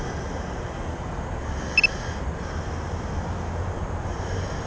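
A low, steady rumble with a faint high hiss that fades in and out. A short click comes just after the start, and a quick double beep about two seconds in.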